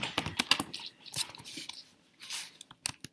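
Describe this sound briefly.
Clicks and rustling from someone working a laptop.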